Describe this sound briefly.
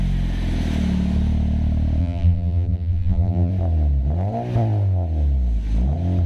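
Honda Civic FD's four-cylinder engine idling through an axle-back exhaust with the resonator deleted and a chambered muffler.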